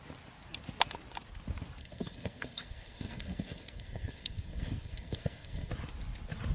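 Horse's hoofbeats as it canters and jumps on soft arena footing: irregular dull thuds with a few sharper clicks, growing louder over the last few seconds.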